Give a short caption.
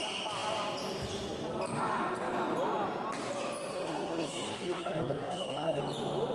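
Doubles badminton rally in an echoing hall: repeated sharp racket hits on the shuttlecock and players' footsteps on the court, with voices in the background.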